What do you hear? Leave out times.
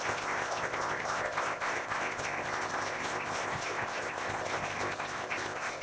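Loud, sustained applause from a roomful of people clapping, starting abruptly.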